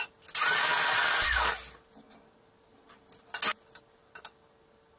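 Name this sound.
electric mixer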